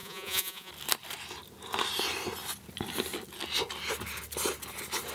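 A person chewing crisp food close to the microphone: repeated crunches and bites, with a denser run of crunching about two seconds in.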